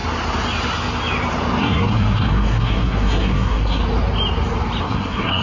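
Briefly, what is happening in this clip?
Outdoor ambience with birds chirping again and again over a steady background hiss.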